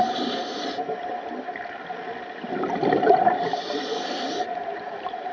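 Scuba regulator breathing heard underwater: a hissing inhalation near the start and another about three and a half seconds in, with bubbling exhaust bubbles between them. A steady hum runs underneath.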